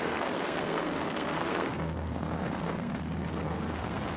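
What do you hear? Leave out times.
Aircraft engine drone heard from aboard the aircraft: a low steady hum under a loud rushing of air.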